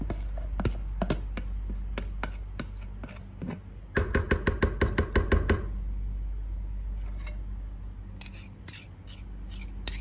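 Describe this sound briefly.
Food being prepared with kitchen utensils: irregular knocks, clicks and scraping.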